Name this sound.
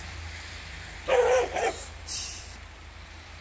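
dog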